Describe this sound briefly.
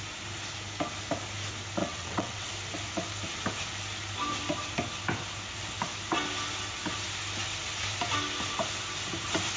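Mushrooms and chicken sizzling in a stainless-steel frying pan as a wooden spoon stirs them, with frequent scrapes and taps of the spoon against the pan, over a low steady hum.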